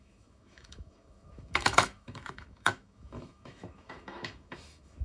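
Disassembled GoPro Hero 8 parts clicking and clacking against a plastic storage box as they are handled and set down, with a cluster of louder clacks about one and a half seconds in and another sharp click a second later.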